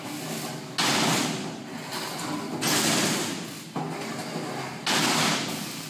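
Steel slam door of a livestock weigh cage banging shut three times, about two seconds apart, each clang ringing out for about a second.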